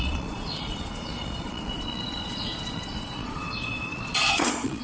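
Tomato broth being poured from a jug into a pot of stuffed cabbage rolls, a steady pour of liquid, with one sudden sharp knock about four seconds in, the loudest sound.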